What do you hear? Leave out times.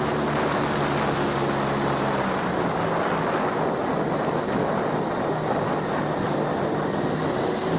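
Boat engine running steadily under way, with a strong hiss over its note.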